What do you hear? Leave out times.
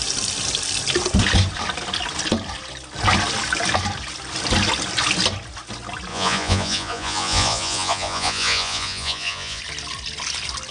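Tap water running and splashing over parboiled pork ribs as they are rinsed in a stainless-steel perforated colander, with low thuds from the ribs being handled.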